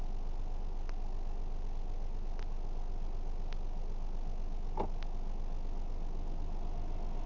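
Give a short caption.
Vehicle engine idling with a steady low rumble, heard from inside the cab, with a few faint clicks.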